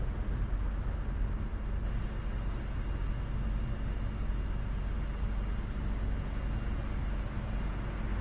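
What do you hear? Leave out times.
Car driving through town traffic: steady engine and tyre-on-road noise that swells several times.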